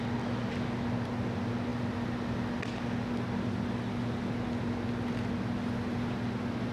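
Steady low mechanical hum of urban background noise, with a single sharp click about two and a half seconds in.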